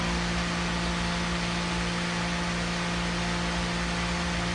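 Steady electrical mains hum over a faint hiss, with no other events.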